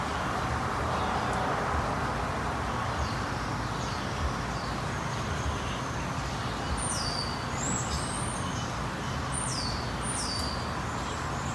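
Small birds chirping: a run of short, high chirps that drop quickly in pitch, mostly in the second half, over steady outdoor background noise.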